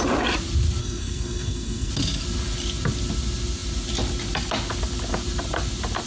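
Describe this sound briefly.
Steel bar clamps being set and tightened on a countertop edge.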